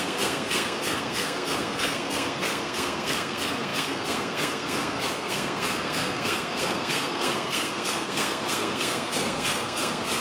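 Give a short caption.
Van de Wiele VTR33 carpet weaving loom running at speed.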